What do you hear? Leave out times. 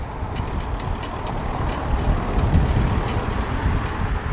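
Wind buffeting a bicycle-mounted camera's microphone, with a car overtaking close by.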